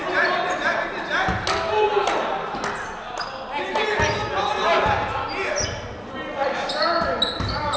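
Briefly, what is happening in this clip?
Basketball being bounced on a gym floor during play, with voices of players and spectators calling out in the echoing gym.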